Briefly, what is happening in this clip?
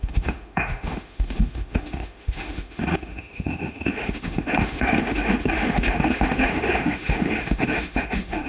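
Pestle working in a mortar.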